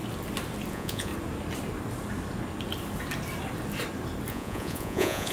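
Fingers squishing and mixing rice with mashed okra and potato on a steel plate, with faint scattered wet clicks, followed by eating from the hand. Near the end comes a short louder sound.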